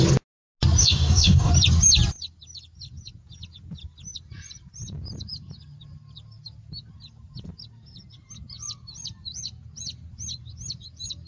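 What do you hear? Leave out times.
Chicks peeping.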